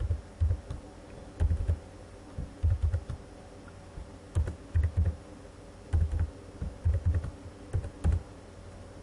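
Computer keyboard typing in short irregular bursts of keystrokes with pauses between them, over a faint steady hum.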